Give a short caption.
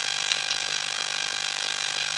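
Underwater ambience picked up by a camera in its waterproof housing: a steady hiss with faint constant tones, and a few scattered sharp clicks.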